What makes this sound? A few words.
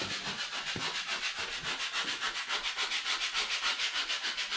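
sandpaper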